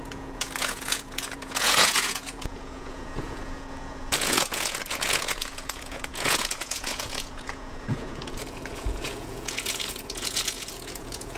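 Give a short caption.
Eggs frying in oil in a rectangular egg pan on an induction cooktop.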